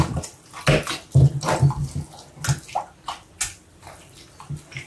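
Hands mixing raw mutton with salt, spices and oil in a pot: a run of short, wet squelches and knocks against the pot.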